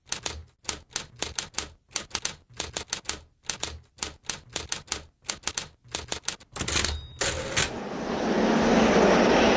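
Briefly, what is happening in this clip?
Typewriter keys clacking in quick runs of strikes.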